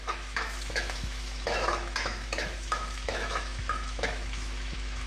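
Chopped garlic and ginger sizzling in hot oil in a wok while a steel spoon stirs them, scraping and clinking against the pan many times.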